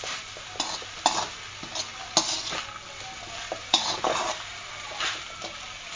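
A spatula stirring and scraping ivy gourd stir-fry around an aluminium kadai, in irregular short scrapes and clicks against the pan, over a faint frying sizzle.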